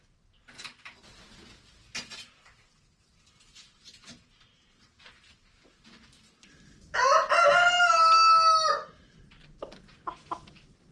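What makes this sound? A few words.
rooster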